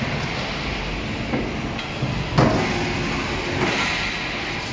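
Automatic sheet-metal shearing and stacking line running with a steady mechanical noise, broken by three metal clanks, the loudest about two and a half seconds in.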